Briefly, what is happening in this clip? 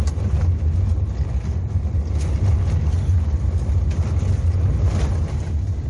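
Motor vehicle driving along a dirt road: a steady low rumble of engine and tyres, with scattered small knocks and rattles from the rough surface.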